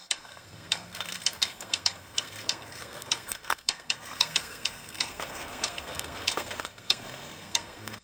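Skateboards clattering on stone paving: a run of sharp, uneven clicks and knocks, several a second, over a low rolling rumble, cutting off suddenly near the end.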